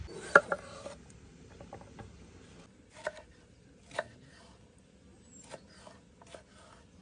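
Kitchen knife slicing through a green bell pepper, the blade knocking on a wooden cutting board in separate sharp taps roughly once a second. The loudest is a sharp knock just under half a second in.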